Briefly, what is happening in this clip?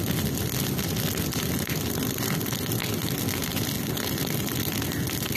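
Brush pile of dry branches and twigs burning, crackling and popping in many sharp, irregular snaps over a steady hiss.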